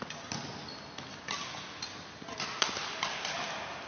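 Badminton rackets hitting a shuttlecock: several sharp smacks at irregular intervals, echoing in a large sports hall.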